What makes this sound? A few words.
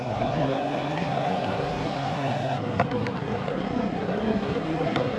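engine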